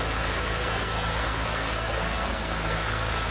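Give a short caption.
REED A30HP concrete line pump running steadily with a low engine drone while pumping pea gravel concrete mix through a 2-inch rubber hose for block fill.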